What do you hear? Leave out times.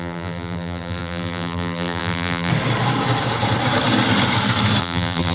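HO-scale model trains running on the layout's track: the Lionel HO GS4 4-8-4 steam locomotive and other trains, their wheels and motors making a steady rolling rattle over the rails.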